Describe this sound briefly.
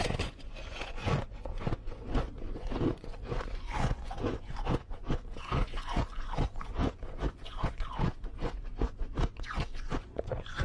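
Close-miked biting and chewing of refrozen foam ice: a continuous run of sharp, crackly crunches as chunks are bitten off the frozen block and chewed.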